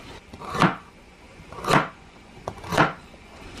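A cat's meow trails off right at the start. Then a kitchen knife chops green onions on a plastic cutting board: four sharp chops about a second apart.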